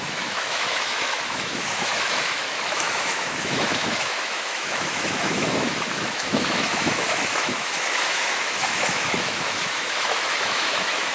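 Wind buffeting the microphone in uneven gusts, over the wash of choppy water.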